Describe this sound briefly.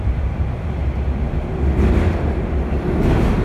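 Interior of a TTC Toronto Rocket subway train running between stations: a steady low rumble of traction motors and wheels on the rails.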